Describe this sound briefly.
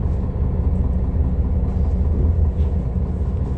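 A MAN NL323F city bus's diesel engine running with a steady low rumble.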